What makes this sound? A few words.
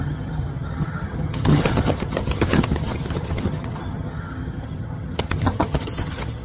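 rooster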